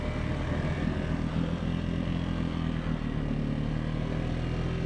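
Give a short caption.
Can-Am Outlander 700 ATV engine running steadily under load while the quad churns through a deep, water-filled mud hole, deep enough that water is reaching the CVT belt.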